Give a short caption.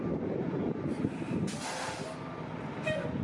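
Nova RTS transit bus running as it pulls slowly across a yard, its engine giving a steady rumble.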